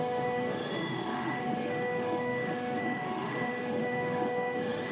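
Steady machine hum: an even background noise with several constant pitched tones, holding unchanged throughout.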